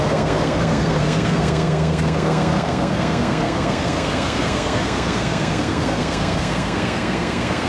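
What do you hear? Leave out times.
V3A-93 articulated trams running through a tight curve and over the track junction. The wheels rumble on the rails.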